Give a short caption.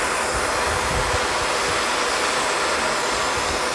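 Handheld gas torch burning with a steady hiss while it heats lead body solder on a car body panel.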